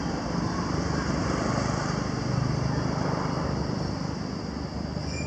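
A motor engine runs in the background, a steady low drone that swells toward the middle and eases off near the end, like a vehicle passing.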